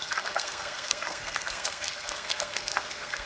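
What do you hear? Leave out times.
Potato wedges deep-frying in a pot of hot oil.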